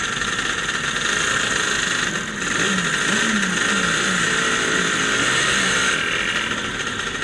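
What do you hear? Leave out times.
Scooter engines running at low speed in a slow procession, with several scooters and motorbikes around. The revs rise and fall a few times.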